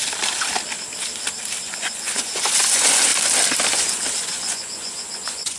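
Footsteps through grass and the brushing of leafy undergrowth as someone walks, irregular soft steps and rustles that grow louder about halfway through. A high, steady insect buzz runs underneath.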